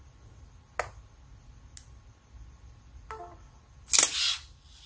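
Light mechanical clicks and a short beep from a LEGO Mindstorms EV3 robot arm and its brick as the motor program is run again. Two sharp clicks come about a second apart, then a short beep, then a brief gritty burst about four seconds in, which is the loudest sound.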